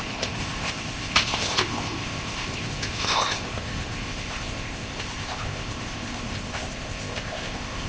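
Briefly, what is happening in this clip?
Steady heavy rain hissing down on the road, foliage and flood runoff.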